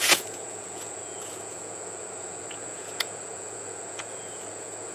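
Insects droning in one steady, high-pitched tone. A few short clicks come in the first half-second, and single faint clicks come about three and four seconds in.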